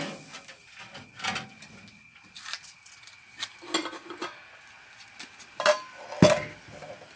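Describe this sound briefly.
Metal pots and a large cooking pan clanking and knocking as they are handled while boiled grape must is transferred into pots. It is a string of separate clanks at irregular spacing.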